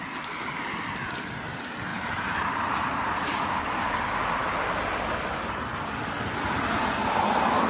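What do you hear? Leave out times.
A car driving past on the street.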